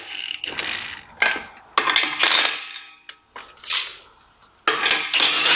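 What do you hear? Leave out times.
Cordless impact wrench spinning sleeve nuts down onto the studs of an aluminium truck wheel, in about nine short bursts with short gaps. Each burst has a hammering rattle and a whine that rises and falls as the tool speeds up and slows.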